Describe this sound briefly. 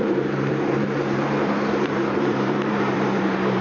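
Steady engine hum of a vehicle on the move, with road and wind noise and a few faint ticks.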